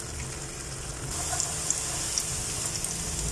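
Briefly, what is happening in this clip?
Hot oil sizzling faintly around a spiral of mashed potato dough as it fries in a pan, with small scattered crackles.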